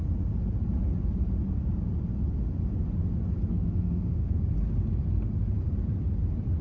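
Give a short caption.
Cabin noise of an Airbus A380 during takeoff and initial climb: the engines and the rushing air make a steady, deep rumble, heard from inside the cabin.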